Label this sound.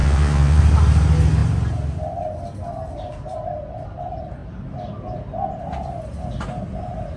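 traffic, dove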